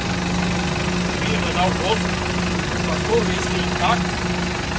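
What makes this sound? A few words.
tractor engine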